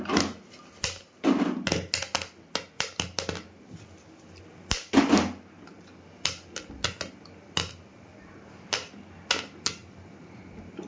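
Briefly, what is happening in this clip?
Popcorn kernels popping in an aluminium pressure cooker: irregular sharp pops, some in quick clusters, others spaced out.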